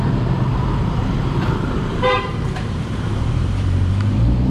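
Street traffic: a motor vehicle engine runs with a low steady rumble, a short horn toot sounds a little over two seconds in, and an engine grows louder near the end.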